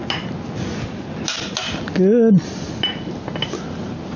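Click-type torque wrench breaking over with sharp metal clicks as each wheel bolt reaches its set torque: a quick double click about one and a half seconds in and another click near the end, with a few lighter clicks from the wrench and socket between.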